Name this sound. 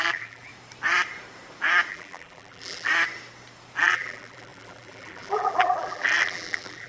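duck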